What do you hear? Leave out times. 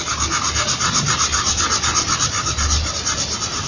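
Felt-tip marker rubbing quickly back and forth on paper as it fills in a thick calligraphy stroke, stopping briefly a few times.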